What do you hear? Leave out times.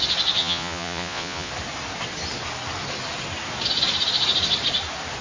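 Two high, rapidly pulsed trilling calls from a small animal.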